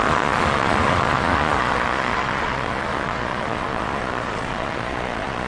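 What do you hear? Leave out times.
Street traffic.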